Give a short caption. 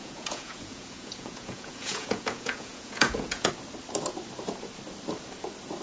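Light, irregular clicks and taps of a small screwdriver, screws and fingers against a laptop LCD panel's metal frame and plastic lid while its mounting screws are being refitted.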